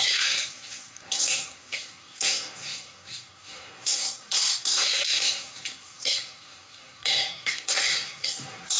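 A metal spoon scraping and clinking against a stainless steel bowl in irregular strokes, stirring crumbly puttu mixed with grated coconut and sugar.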